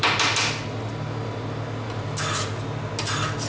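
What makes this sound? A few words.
spatula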